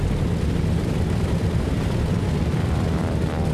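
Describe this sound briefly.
The twin Pratt & Whitney R-2800 radial engines of a Grumman F7F Tigercat running on the ground with propellers turning: a loud, steady piston-engine rumble.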